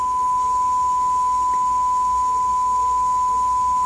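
Akai GXC-706 cassette deck playing back a steady 1 kHz test tone, used to set the tape speed. The tone sits a hair above 1 kHz because the deck is running very slightly fast while its motor speed pot is being trimmed.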